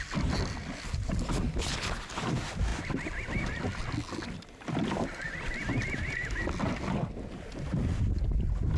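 Wind buffeting the microphone and water slapping against a jet ski's hull, with scattered knocks, while a spinning reel is wound in against a fish. A thin wavering whine comes twice, about three and a half seconds in and again about five and a half seconds in.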